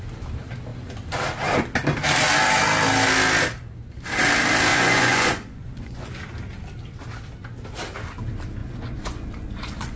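Power drill running in two bursts of about a second and a half each, with a short pause between. Faint scattered clicks follow.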